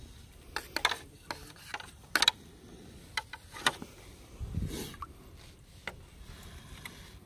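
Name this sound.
knocks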